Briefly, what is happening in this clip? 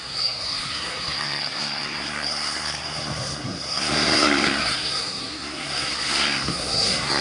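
Radio-controlled model airplane's motor running in flight, with a steady high whine.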